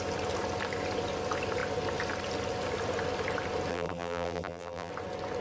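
Sliced onions frying in hot oil in a small pan: a steady, frothy sizzle full of small crackles and pops. A couple of sharper clicks come near the end, over a faint steady hum.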